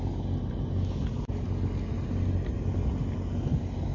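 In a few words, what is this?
hose spray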